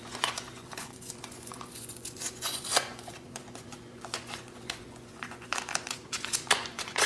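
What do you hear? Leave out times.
A paper cheese-powder packet crinkling and tearing as it is worked open by hand: a string of small, faint crackles.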